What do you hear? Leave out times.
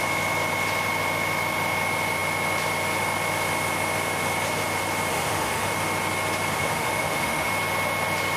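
Heavy truck engines of a concrete pump truck and a ready-mix mixer truck running steadily while concrete is pumped, with a steady high whine over the engine noise.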